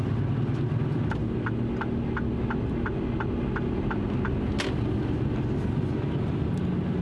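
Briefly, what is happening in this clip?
Heavy truck's diesel engine running steadily under way, heard inside the cab.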